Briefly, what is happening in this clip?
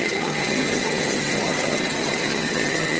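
Snack-food production line machinery running: a loud, steady mechanical noise with a constant high whine.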